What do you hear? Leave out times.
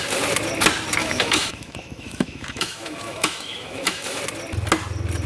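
A machete (parang) chopping into bamboo stalks.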